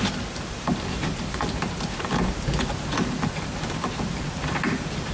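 Hand screwdriver turning small screws into a phone-holder mount bracket: faint, irregular light clicks and ticks.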